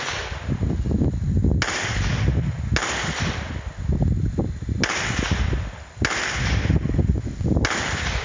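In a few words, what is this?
pistol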